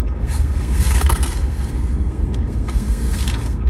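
Steady low rumble of a parked car, heard from inside its cabin, with chewing sounds coming and going over it.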